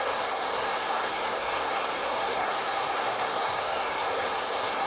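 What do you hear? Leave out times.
Kaffelogic hot-air coffee roaster running, its fan blowing the beans around in the roasting chamber with a steady whooshing hum.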